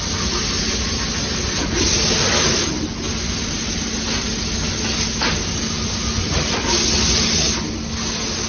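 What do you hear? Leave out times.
12 kW laser cutting machine cutting steel plate.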